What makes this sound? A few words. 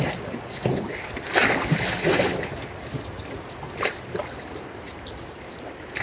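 waves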